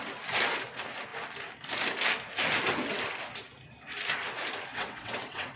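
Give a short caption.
Self-adhesive marble-pattern vinyl sheet rustling and crinkling in irregular bursts as it is laid and pressed onto a kitchen counter.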